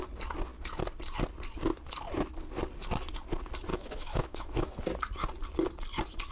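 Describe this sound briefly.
Shaved ice being chewed: a steady run of rapid crunches.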